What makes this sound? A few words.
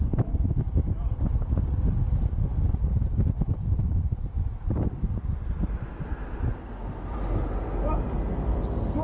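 traffic, wind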